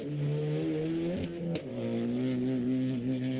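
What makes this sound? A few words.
rally car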